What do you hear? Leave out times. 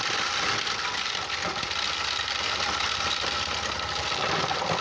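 Homemade wooden motor-driven corn sheller running. Its spinning shelling roller gives a continuous machine noise with a steady hum and scattered clicks and rattles.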